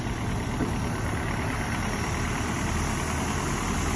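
Diesel engine of a Hino six-wheel dump truck running steadily at a low speed while its tipper bed is raised to dump soil.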